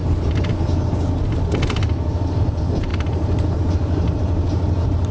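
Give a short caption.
Steady low rumble inside a coach bus cabin as the bus runs, with faint clicks and rattles here and there.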